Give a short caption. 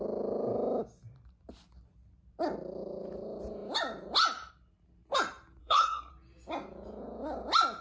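Silver toy poodle puppy growling in long low stretches and letting out short, sharp, high-pitched yaps, often in pairs: the fearful growling and barking of a puppy frightened by a stuffed lion toy.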